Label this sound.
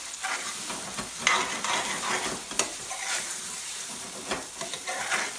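frying pan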